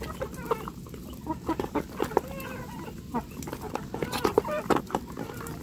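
Chickens, Muscovy ducks and a goose pecking rice-and-pellet feed from a plastic tub: many quick clicks and taps of bills on the feed and the plastic, with chickens clucking in short calls throughout.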